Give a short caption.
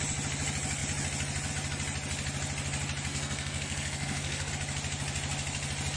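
Large vertical band sawmill running, its blade cutting lengthwise through a long slab of timber, over a steady, loud drone from the mill's drive.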